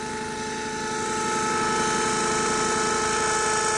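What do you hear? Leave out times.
Two Razor scooter electric motors coupled shaft to shaft.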